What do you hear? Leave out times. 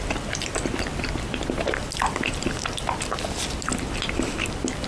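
Close-miked chewing of a soft, cream-topped dessert.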